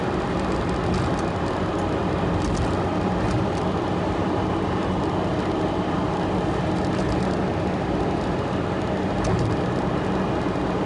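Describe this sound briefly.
A Subaru Sambar's small 660 cc engine drones steadily at highway cruising speed over a steady hiss of tyre and road noise, with a few light thumps.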